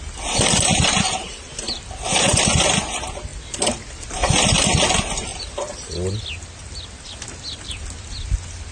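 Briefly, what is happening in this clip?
Short bursts of wet splashing and flapping in shallow muddy pond water.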